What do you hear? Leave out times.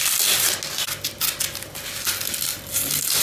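Dry, papery onion skin being peeled off an onion with a paring knife: irregular crinkling and tearing rustles.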